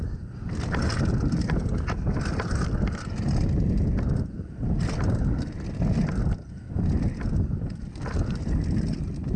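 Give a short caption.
Mountain bike descending a dirt trail: wind rushing over the microphone and tyres rolling over dirt, with frequent small knocks and rattles.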